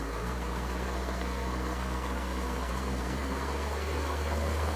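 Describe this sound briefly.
Sherp amphibious all-terrain vehicle's diesel engine running steadily under load through swamp water and reeds.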